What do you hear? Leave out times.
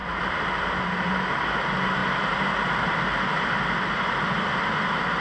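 Air rushing past a Zugvogel 3a glider during its launch.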